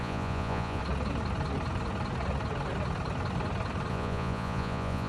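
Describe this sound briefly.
Street noise of vehicle engines running.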